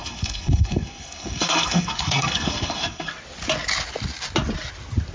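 Irregular knocks, clicks and scrapes from an aluminium cooking pot being handled on a muddy bank, with a couple of dull thumps about half a second in.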